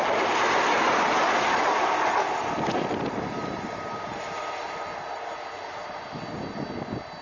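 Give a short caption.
Class 43 HST diesel power car and Mark 3 coaches passing along the platform.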